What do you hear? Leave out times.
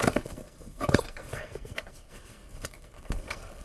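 Irregular knocks, thumps and metallic clinks of a steel car wheel with its tyre being shifted and set down against the steel frame and bead-breaker shoe of a Sealey TC960 manual tyre changer.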